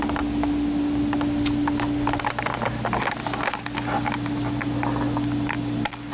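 Scattered small clicks and rustles over a steady low hum, which drops out briefly twice.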